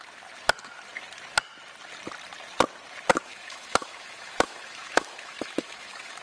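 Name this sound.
batoning knife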